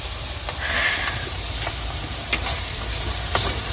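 Sliced onions sizzling faintly in a wok over a wood fire on a clay hearth, with a few scattered faint clicks.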